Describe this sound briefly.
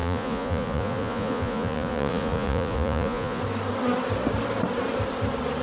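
Honeybees buzzing steadily around an open hive, a continuous hum from a colony exposed during inspection.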